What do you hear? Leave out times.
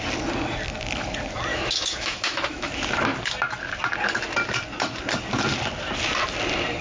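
Irregular sharp metallic clicks and clinks from a valve spring compressor being fitted and worked on a Yamaha YZF-R1 cylinder head, compressing the valve springs to free the retainers and cotters.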